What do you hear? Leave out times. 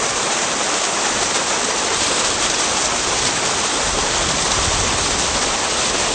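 Steady rushing of flowing river water.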